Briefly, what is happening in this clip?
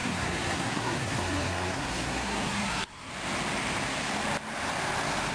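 Road traffic driving slowly through a flooded street: vehicle engines running and tyres swishing and spraying through standing water.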